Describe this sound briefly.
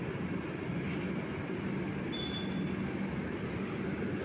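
LHB air-conditioned passenger coaches rolling past on the near track: a continuous, even rumble of wheels on rail.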